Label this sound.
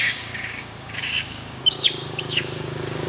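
vehicle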